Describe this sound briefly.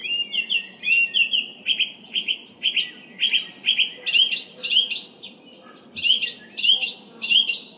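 Songbirds singing.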